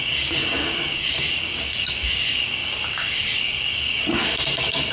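Ratchet wrench clicking in a quick, irregular run near the end as the nut holding a new diamond wheel on the cutter grinder's spindle hub is tightened. A steady faint high-pitched hiss sits underneath throughout.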